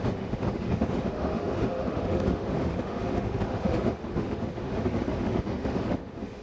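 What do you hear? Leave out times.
Steam-hauled passenger train in motion, heard from an open carriage window: wind buffeting the microphone over the steady rumble of the carriage wheels on the track.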